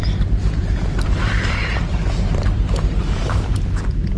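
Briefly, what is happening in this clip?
Large spinning reel, a Shimano Beastmaster 10000, being cranked as line is wound in against a hooked fish, over a steady low hum.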